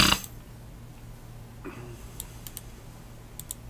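A handful of sharp computer mouse clicks in the second half, some in quick pairs, as text is selected and copied on screen, over a low steady hum. A short puff of noise comes right at the start.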